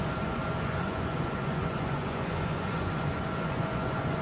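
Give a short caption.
Steady machinery drone of a de-icing truck running its engine and pump while spraying de-icing fluid over an Airbus A320. A constant low hum runs under a thin, steady high whine, with no change in level.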